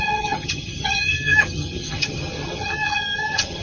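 A cat meowing three times. Each call is about half a second long and held at a fairly steady pitch.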